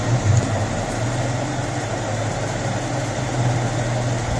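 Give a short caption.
Steady low mechanical hum with a rumbling noise, like a motor or machine running in the background.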